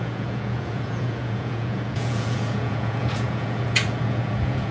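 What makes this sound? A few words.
kitchen tongs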